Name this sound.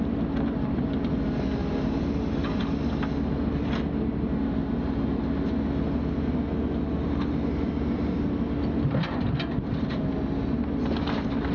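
forestry machine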